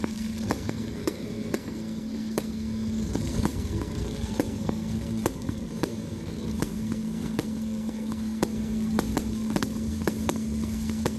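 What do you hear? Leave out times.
Fireworks display.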